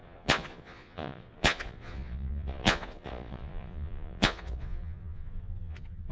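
AR-style semi-automatic rifle firing four loud single shots, spaced a little over a second apart, each with a short echo. Fainter shots come between them and near the end.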